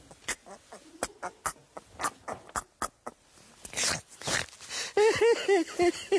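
A man laughing hard. It begins as a run of short snorts and clicks, then about five seconds in breaks into loud, rhythmic ha-ha bursts.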